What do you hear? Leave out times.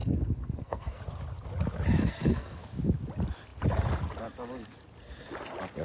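A hooked Prussian carp (ciortan) splashing at the surface and being scooped into a landing net, with irregular splashes and water sloshing.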